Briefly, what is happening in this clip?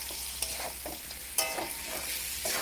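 Pork and potato pieces sizzling as they are stir-fried in a metal wok, with a metal spatula scraping and clanking against the pan many times.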